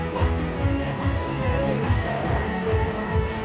Xiujiang St., Sanchong Dist., New Taipei City - In the auto repair shop
In the auto repair shop, Traffic Sound
Sony Hi-MD MZ-RH1 +Sony ECM-MS907
New Taipei City, Taiwan